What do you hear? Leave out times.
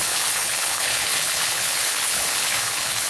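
Blanched sweet potato leaves and garlic sizzling in hot oil in a wok as they are tossed quickly with chopsticks: a steady frying hiss.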